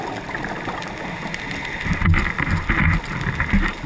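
Water noise: a steady wash, then from about two seconds in a run of loud bubbling bursts.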